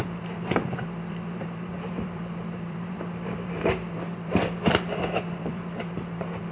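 A cardboard shipping box being handled: scattered rustles, scrapes and light knocks against the cardboard, busiest a little past the midpoint. A steady low hum runs underneath.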